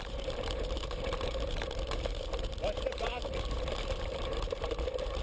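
Steady wind noise buffeting the microphone of a camera mounted on a mountain bike riding fast over a dirt track, with a deep rumble underneath; it starts abruptly just after the beginning.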